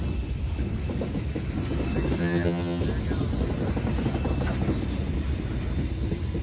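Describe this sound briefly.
Loaded coal cars of a freight train rolling past close by at low speed: a steady rumble of steel wheels on rail.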